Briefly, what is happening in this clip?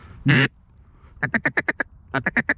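Mallard duck call blown in sequences of loud, close quacks.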